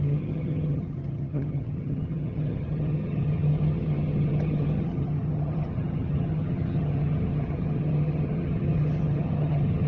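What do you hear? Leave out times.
A bus's engine and road noise heard from inside the cabin while it is under way.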